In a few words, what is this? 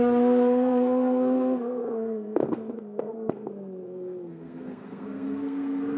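race car engine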